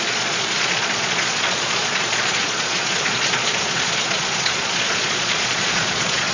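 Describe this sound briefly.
Heavy rain pouring and splashing onto wet ground: a steady, dense hiss with individual drops pattering through it.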